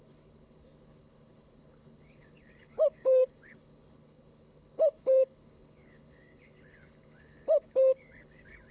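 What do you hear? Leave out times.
Cuckoo calling a two-note "cu-coo" about fifteen times at steady intervals.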